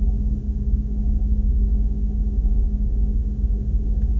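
Steady low background hum with a constant low tone running through it.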